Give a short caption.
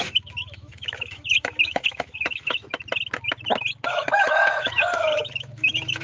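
Two-week-old upgraded native chicks peeping continuously in short high notes while pecking at feed in a plastic trough, with many sharp clicks.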